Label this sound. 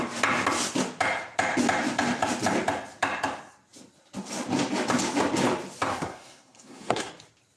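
wood scraping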